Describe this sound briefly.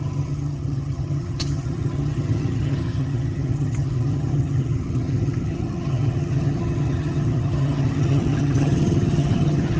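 Hitachi diesel-electric locomotive hauling a rapid passenger train, its engine running with a steady low drone that grows louder as it approaches.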